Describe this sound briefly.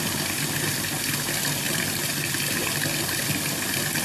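Tap water running steadily into a bathtub, where a pink bath bomb is dissolving.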